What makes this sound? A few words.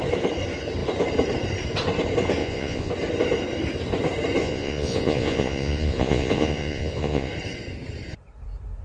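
freight train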